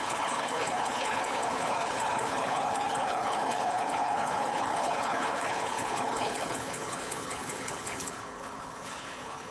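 Rotary 24-head bottle filling machine running: a steady mechanical clatter with rapid, regular ticking. Near the end the ticking stops and a quieter hum remains.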